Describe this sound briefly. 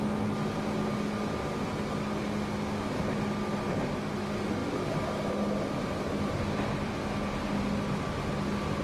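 Running sound of a Seibu 4000 series electric train, heard inside a passenger car: a steady rumble of wheels on rail under the whine of the traction motors and gears. The whine tones sink slowly in pitch.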